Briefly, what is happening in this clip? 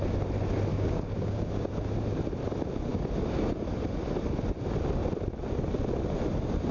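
Honda CTX1300 V4 motorcycle pulling away and accelerating.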